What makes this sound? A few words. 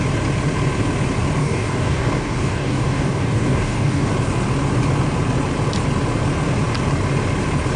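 fire truck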